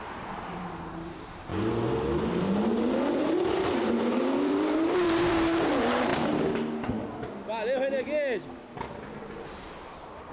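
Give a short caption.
Sports car engines revving hard as they pass by, one after another, the revs climbing and dropping back several times. The loudness jumps suddenly between passes where short clips are cut together.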